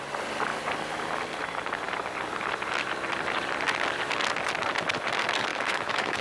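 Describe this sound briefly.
Motorcycle riding at speed: steady wind buffeting on a helmet-mounted camera's microphone.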